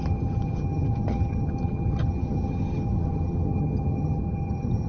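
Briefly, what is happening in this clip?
Car cabin road and engine rumble while driving.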